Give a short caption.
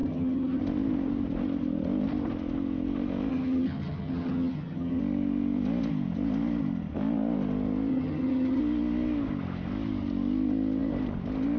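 Dirt bike engine running under way, its revs rising and falling again and again as the throttle is worked.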